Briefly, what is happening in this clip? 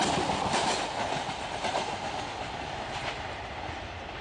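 A passenger train's coaches rolling past on the track, wheels clattering over rail joints.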